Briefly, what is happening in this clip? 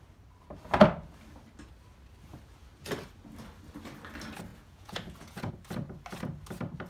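Chainsaw chain and guide bar handled by hand.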